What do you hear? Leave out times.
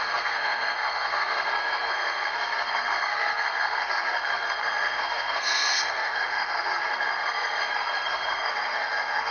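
HO scale Rapido F40PH-2D model diesel locomotive crawling at speed step one, a steady mechanical running sound with a constant whine.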